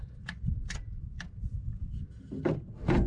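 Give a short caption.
3/8-inch ratchet on a long extension being worked on a starter mounting bolt: irregular ratchet clicks and metal tool clinks over a low rumble of handling noise.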